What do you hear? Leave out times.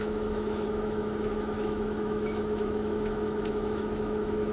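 A steady machine hum with one constant low tone and its octave, unchanging throughout, with a few faint light clicks.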